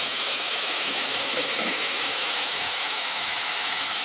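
Rice sizzling and steaming in a hot pot on the stove: a loud, steady hiss that eases slightly near the end.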